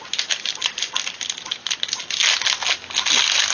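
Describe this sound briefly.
Small plastic packet being handled and opened: a run of plastic crinkling and crackling with brief pauses.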